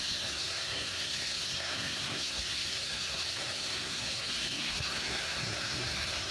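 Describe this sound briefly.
Bathtub faucet running: a steady stream of water pouring from the spout into the filling tub.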